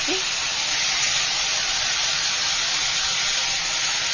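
Bitter gourd and other sliced vegetables sizzling in hot oil in an iron kadai, a steady hiss, with a light click near the end.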